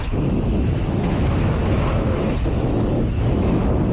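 Loud wind buffeting the microphone of a mountain bike rider moving at speed, a steady rushing rumble.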